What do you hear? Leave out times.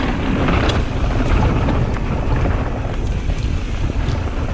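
Wind rushing over the camera microphone at riding speed, with a mountain bike's tyres rolling over a dirt trail and scattered sharp knocks and rattles from the bike on bumps.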